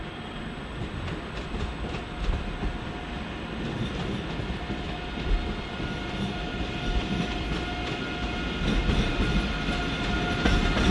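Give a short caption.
Electric train moving slowly through the station tracks and getting louder, its wheels clacking over rail joints and points, with a steady whine from its electrics.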